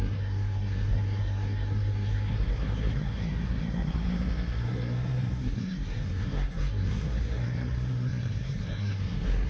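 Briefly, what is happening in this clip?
Heavy diesel dump truck engine heard from inside the cab while driving: a loud, steady low drone that changes pitch a few times as gears are shifted.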